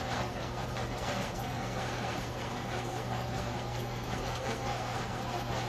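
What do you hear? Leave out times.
Air conditioner running with a steady low hum, with faint scattered clicks over it.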